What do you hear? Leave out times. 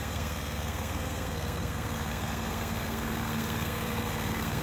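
Aston Martin V12 Vantage S's naturally aspirated 6.0-litre V12 idling steadily, with a deep, even exhaust note.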